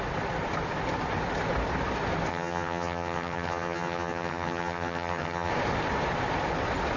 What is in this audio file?
A field recording of rain from my open bedroom window in the UK recorded on a Zoom H8
GSPARRY, Zoom H8